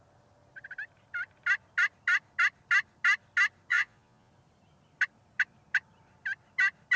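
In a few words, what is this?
turkey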